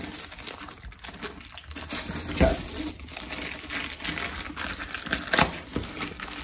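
Thin plastic wrapping around a rolled diamond-painting canvas crinkling as the roll is handled and turned to be opened, with a couple of sharp clicks, one a little under three seconds in and one a little after five and a half.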